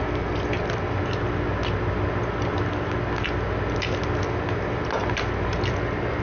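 Eating sounds at a table: chewing, with a few sharp clicks of cutlery and a glass against plates and tabletop, the loudest about five seconds in, over a steady low hum.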